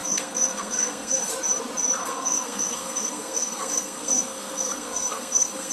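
A cricket chirping faintly in a steady, even rhythm of about two to three high-pitched chirps a second.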